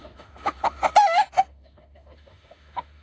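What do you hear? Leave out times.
Roosters crowing and clucking.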